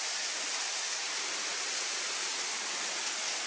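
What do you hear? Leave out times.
High-pressure water jet from a pressure washer lance blasting paving slabs: a steady, loud hiss of spray on stone.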